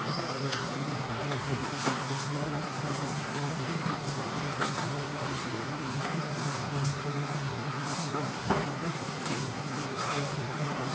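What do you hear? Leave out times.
Steady hum of a restaurant kitchen's extractor and equipment, with occasional clinks and knocks of utensils and plates.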